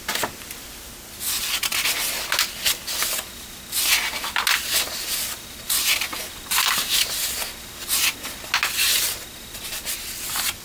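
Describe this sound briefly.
Magazine pages being turned and handled: irregular paper rustles and swishes, with a few sharp clicks.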